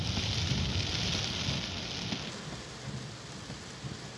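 Torrential rain hissing as a dense, steady noise, with a low rumble underneath during the first half. The sound drops abruptly about two and a half seconds in and stays quieter afterwards.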